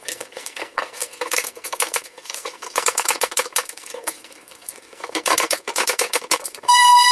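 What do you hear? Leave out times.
Work noise from handling boards and trim: a long run of short clicks, taps and rattles.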